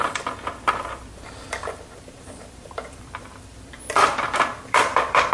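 Roomba i6+ dust bin handled with a few light clicks, then shaken out over a plastic cutting board from about four seconds in: a quick run of sharp rattling knocks as the bin is shaken and dry debris (candies, foil bits, carrot shavings, grit) falls onto the board.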